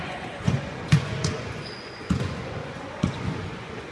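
Basketballs bouncing on a hardwood gym floor: irregular, unevenly spaced thuds that echo in the hall.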